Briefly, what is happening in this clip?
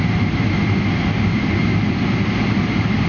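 Boeing 777-300ER's GE90-115B turbofans running steadily as the airliner taxis, heard inside the cabin: a low rumble with a constant high whine.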